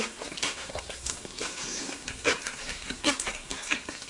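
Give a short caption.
Close-miked eating: wet chewing and lip smacks of khichuri eaten by hand, with soft squelches of fingers mixing the rice.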